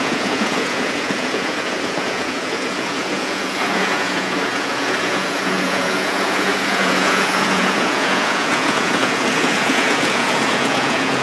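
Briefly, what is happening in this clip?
Several OO-gauge model trains, vintage Hornby Dublo and Tri-ang locomotives among them, running on the layout's track: electric motors humming under a continuous rumble of wheels on rails. The sound swells louder several times as trains pass close by.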